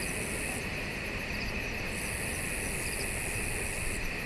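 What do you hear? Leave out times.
Night insect chorus: crickets trilling steadily.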